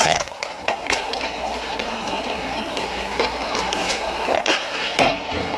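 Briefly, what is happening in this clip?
Inline skate wheels rolling and scraping on a plastic sport-court floor, with several sharp clacks of hockey sticks and puck.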